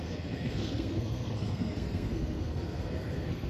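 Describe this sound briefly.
Double-stack intermodal container cars of a freight train rolling past close by. The steel wheels make a continuous heavy rumble on the rails that swells and eases as the cars go by, with scattered clacks over the rail joints.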